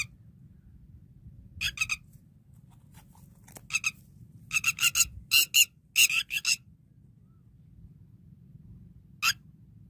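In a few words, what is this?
animal call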